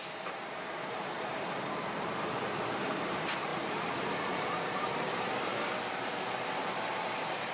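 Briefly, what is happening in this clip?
Heavy diesel wheel loaders running under load, a steady loud engine and machinery noise with faint high whines rising and falling.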